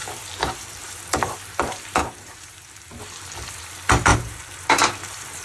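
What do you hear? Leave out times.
Chopped peppers and tomatoes sizzling in olive oil in a frying pan.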